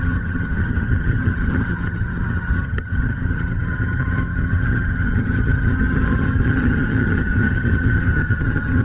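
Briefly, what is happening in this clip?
Snowmobile engine running steadily at cruising speed, heard from a camera mounted on the sled's bodywork: a constant whine over a heavy low rumble.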